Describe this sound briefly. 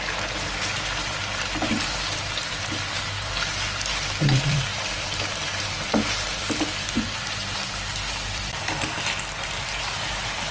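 Chicken pieces sizzling in oil and a little water in a frying pan while a wooden spatula stirs them.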